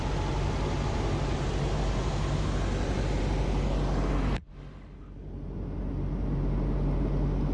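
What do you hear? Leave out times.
Steady drone of a light aircraft's engine heard from inside the cockpit during the landing.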